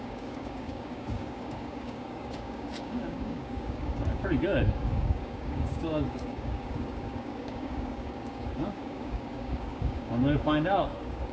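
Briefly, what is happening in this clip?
Masking tape being peeled off a clear plastic housing.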